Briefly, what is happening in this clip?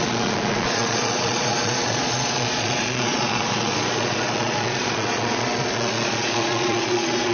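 High-pressure drain jetter running steadily, its pump motor humming while a Mustang screwdriver nozzle blasts water through a pipe.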